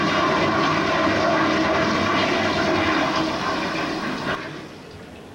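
Toilet flushing: a loud rush of water that dies down over the last couple of seconds, with a sharp knock near the end.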